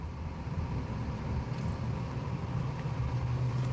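Car cabin noise: a steady low engine and road rumble from inside a car on the move, with a low hum that grows a little louder near the end.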